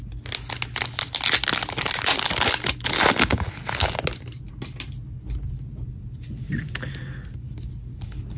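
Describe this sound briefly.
A pack of football trading cards being torn open.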